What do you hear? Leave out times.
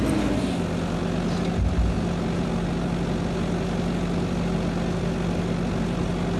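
A Bobcat's engine idling.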